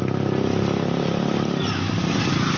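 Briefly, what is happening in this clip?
Small motorcycle engine running steadily as the bike rides along a flooded road.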